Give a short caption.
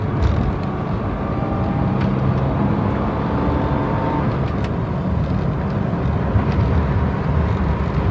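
Jaguar police car driving at medium speed in town, heard from inside the cabin: a steady engine and road drone whose pitch rises and falls as the car speeds up and eases off.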